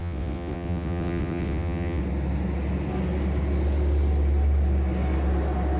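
A motor vehicle's engine running with a low, steady rumble that builds to its loudest about four and a half seconds in and then eases off.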